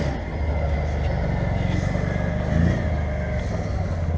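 Can-Am Outlander XT 650 V-twin ATV engine running as the machine pulls away across snow, with a brief rev about three seconds in.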